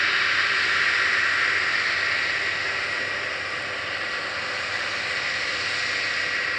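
Claas Lexion 760 TerraTrac combine harvester running while harvesting peas: a steady hiss of machinery with a constant high whine. It is loudest a second or two in, then eases slightly as the machine moves off.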